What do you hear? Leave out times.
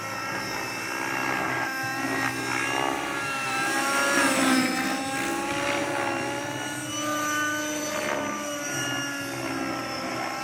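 Align T-Rex 600 radio-controlled helicopter flying, its rotor and drivetrain whine gliding up and down in pitch as it manoeuvres.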